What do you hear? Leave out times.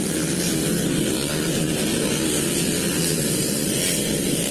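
Several modified underbone race motorcycles revving hard, their engine pitches rising and falling as the riders work the throttle through the dirt track's corners.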